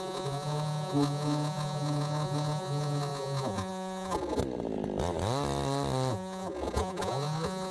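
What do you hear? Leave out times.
Small gas chainsaw cutting into a log lying under compression.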